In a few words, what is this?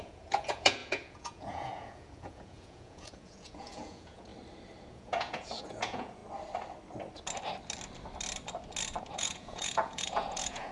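bottle jack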